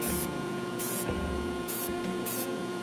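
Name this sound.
paint spray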